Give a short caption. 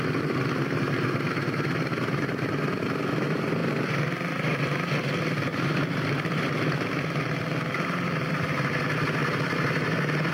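Several vintage motorcycle engines idling and running together: a steady, unbroken engine noise with a low hum underneath.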